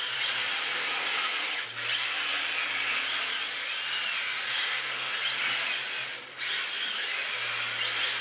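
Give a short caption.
Electric motors and gear drivetrains of two Tamiya TT-01E RC drift cars, each with a 20-turn brushed motor, whining as they rev up and down continuously, with a few short knocks.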